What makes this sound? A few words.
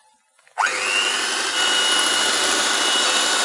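hand mixer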